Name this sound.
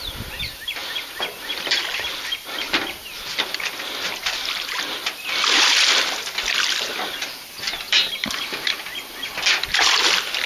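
fish splashing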